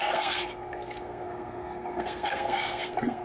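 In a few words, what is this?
spoon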